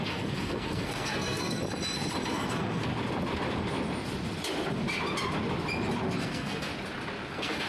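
Heavy truck-trailer rolling onto a ferry at loading, with a steady rumble and a rattling clatter of many knocks.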